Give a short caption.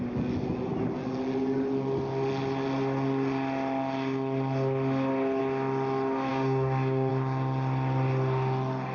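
Cessna 402B's twin piston engines and propellers running at high power as the aircraft rolls past on its takeoff run.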